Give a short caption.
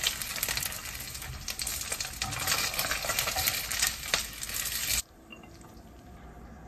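Dense sizzling and crackling from the stovetop, where dumplings are frying in a pan and a pot of noodles has boiled over.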